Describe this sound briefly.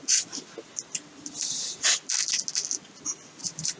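Craft knife blade cutting into a laminated foam wing: a long run of short, sharp, scratchy crackles at an uneven pace as the blade is drawn along an outline.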